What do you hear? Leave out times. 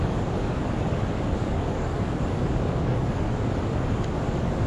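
Steady low rumbling wind noise on the microphone from the draft of overhead ceiling fans, swelling softly a few times.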